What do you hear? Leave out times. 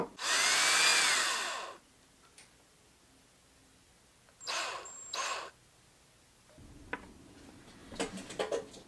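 Ridgid cordless drill spinning a screw eye into a wooden lure body.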